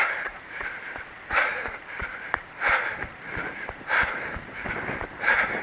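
A runner breathing hard in a steady rhythm: five strong breaths evenly spaced, with softer breaths between, and faint footfalls under them.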